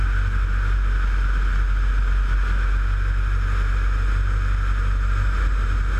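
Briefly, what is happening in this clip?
Engine and propeller of a Jabiru light aircraft running steadily in flight, heard from a camera mounted on the wing, a steady low drone with no change in pitch.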